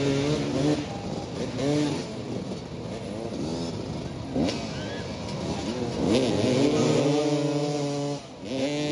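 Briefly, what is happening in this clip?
Several motoball motorcycles running and revving together, their engine notes rising and falling as riders accelerate and brake around the ball.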